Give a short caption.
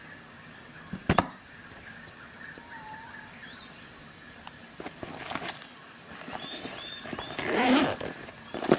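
Handling of a nylon first-aid pouch and its webbing strap and plastic buckle: scattered clicks, taps and rustles.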